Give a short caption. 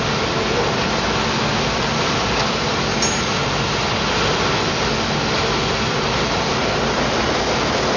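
CLAAS Lexion 780 TT combine harvester running under load while cutting and threshing sorghum: a steady, dense mechanical din from its engine, header and threshing system.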